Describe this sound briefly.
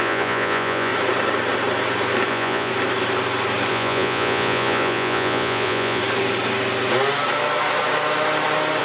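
NutriBullet Blender Combo's 1200-watt motor base running steadily, blending frozen berries and milk in the cup.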